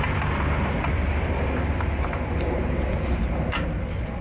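A steady low rumble, with a few faint, light metallic clicks as a roller chain is handled and fitted over its sprockets: the oil pump drive chain of a CVT transmission.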